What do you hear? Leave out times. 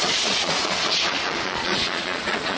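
South African Railways steam locomotive working under steam.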